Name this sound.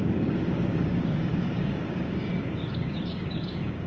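wind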